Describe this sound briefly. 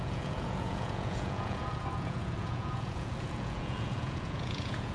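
Steady low hum of motorcycle engines running close by, with street traffic.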